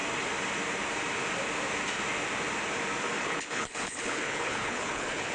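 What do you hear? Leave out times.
A steady, loud rushing noise runs throughout, with a few brief metal clinks and knocks as steel tiller blades are handled and fitted onto a rotary tiller's rotor shaft.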